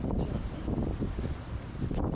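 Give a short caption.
Wind buffeting the microphone, a steady, loud low rumble.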